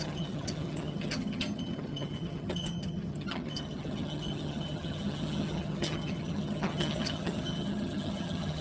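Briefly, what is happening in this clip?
Off-road tow truck's engine running at a slow crawl, rising and falling with the throttle, with frequent sharp clanks and rattles from the truck and its rigging as it carries a side-by-side slung from the boom over rough rock.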